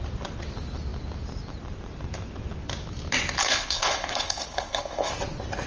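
A folded paper instruction sheet crinkling and rustling as it is pulled out of a small cardboard box, with a rapid cluster of crackles from about halfway in. Before that there are only faint handling clicks on the box.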